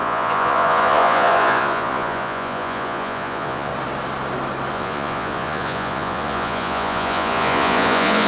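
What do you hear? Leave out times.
Road noise of a car driving.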